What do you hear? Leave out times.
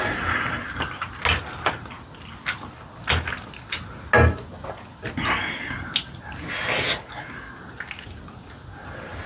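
Eating at the table: chopsticks and a wooden spatula clicking and clinking against a frying pan and plates, with chewing and slurping of rabokki noodles and rice cakes.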